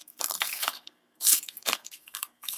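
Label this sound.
plastic wrapper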